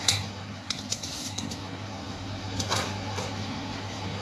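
Scattered light clinks and taps of metal cookware around a pot on a gas stove, about half a dozen sharp ticks, over a steady low hum.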